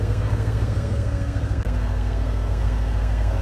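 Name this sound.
machinery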